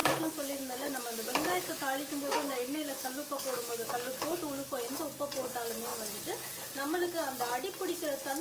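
Spatula stirring onions, chillies and curry leaves frying in oil in an aluminium kadai. The oil sizzles steadily, and the spatula makes a pitched scrape against the pan that rises and falls about twice a second. There is a sharp knock of the spatula on the pan just after the start.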